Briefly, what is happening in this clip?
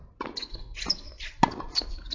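Tennis balls struck by rackets and bouncing on a hard court in a doubles match.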